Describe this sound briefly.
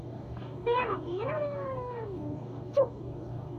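High-pitched, meow-like vocal calls.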